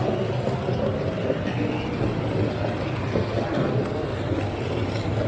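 Steady background din of a busy exhibition hall: indistinct crowd chatter with a constant low hum and no single clear voice.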